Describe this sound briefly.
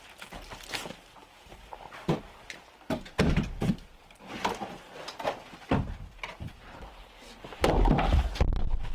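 Axe splitting firewood on a chopping block.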